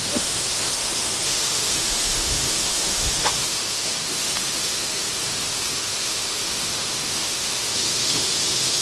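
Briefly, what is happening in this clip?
Chicken and chicken-heart skewers sizzling on hot steel griddles, a steady hiss, with a few light clicks.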